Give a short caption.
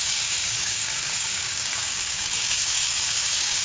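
Thin slices of beef sizzling in a hot cast-iron skillet alongside a fried egg, mushrooms and bell pepper strips: a steady frying hiss with scattered pops and spits.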